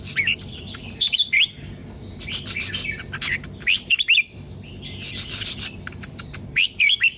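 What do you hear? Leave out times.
Red-whiskered bulbul singing.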